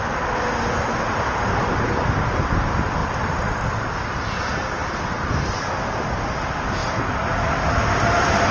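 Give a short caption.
Wind rushing over a helmet-mounted camera's microphone while cycling, with road traffic running alongside.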